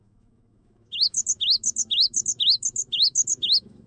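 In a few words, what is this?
tit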